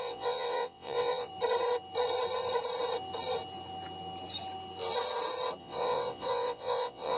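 Wood lathe turning a segmented bubinga and English ash goblet blank while a flat turning chisel cuts it in a run of short passes, each a scraping cut with brief gaps between, easing off for about a second around the middle. A thin steady whine from the lathe runs underneath.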